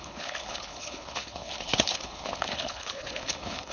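Crinkling and rustling with scattered short clicks and ticks.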